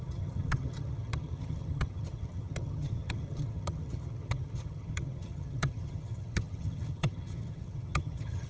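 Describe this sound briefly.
Soccer ball being juggled.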